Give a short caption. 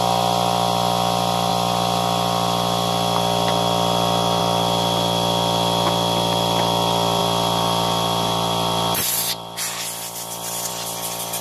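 Air compressor running with a steady mechanical hum, while a blow gun gives bursts of hissing compressed air to blow dirt off a chainsaw.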